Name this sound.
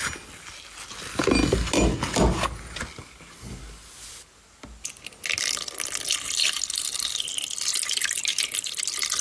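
liquid pouring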